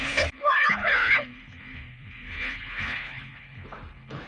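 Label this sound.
mosquito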